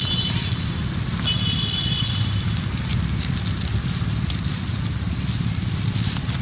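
Dry fallen leaves crackling and rustling as monkeys walk over them, over a steady low rumble. Two short thin high tones sound near the start.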